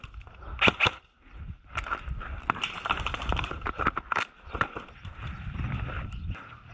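Two quick shots from an electric airsoft gun about a second in, then footsteps and gear rattling as the player moves across sandy ground.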